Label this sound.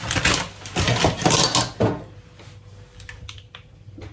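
knocks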